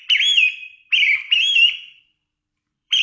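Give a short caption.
Chioccolo, a small mouth-held bird-call whistle, blown in a fast, unbroken run of short chirps and warbling whistles that imitate birdsong.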